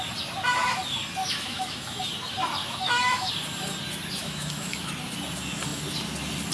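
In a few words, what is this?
bird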